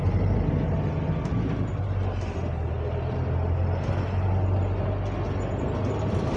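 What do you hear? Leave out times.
Lower-deck interior sound of a London bus on the move.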